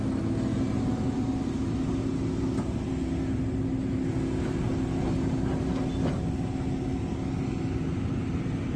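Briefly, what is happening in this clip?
Heavy truck engine running steadily at a constant speed, a loud, even hum that holds the same pitch throughout.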